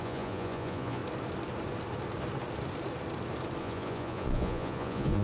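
Rain pattering steadily on a car's windshield and roof, heard from inside the car. Near the end a windshield wiper sweeps across the glass with a low rubbing rumble, after a brief thump a little earlier.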